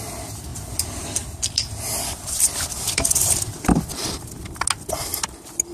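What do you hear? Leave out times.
Metal parts and tools clicking, clinking and scraping while a timing belt tensioner pulley is moved onto its bracket and fitted.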